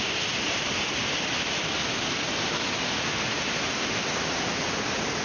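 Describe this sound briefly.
Fountain jets splashing into a pool.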